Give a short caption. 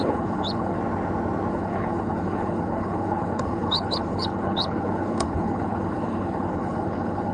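Hatching chick peeping from inside its cracked egg.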